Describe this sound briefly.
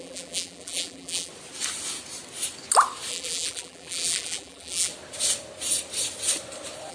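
Soft rustling and light ticks of hands handling orchid leaves and wiping them with a damp cotton pad.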